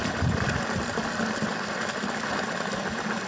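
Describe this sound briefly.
Water gushing up out of a borewell pipe and splashing onto the ground, with a steady machine hum underneath.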